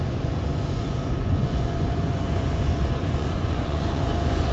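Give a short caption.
Union Pacific freight train with a lashup of diesel locomotives passing: a loud, steady low rumble.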